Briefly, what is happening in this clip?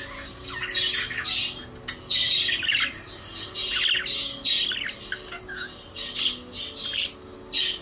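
Budgerigars chirping and chattering in short, rapid, overlapping bursts of warbling chirps that keep coming throughout.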